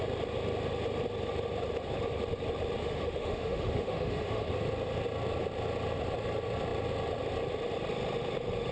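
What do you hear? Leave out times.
Old motorcycle engine running steadily under way, heard close from the bike itself.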